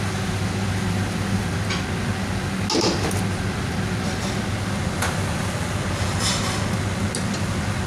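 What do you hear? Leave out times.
Steady low hum of kitchen equipment, with light clinks and scrapes of a bowl and ladle working rice in an aluminium kadai.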